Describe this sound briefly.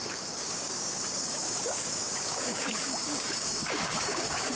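Shallow river water flowing.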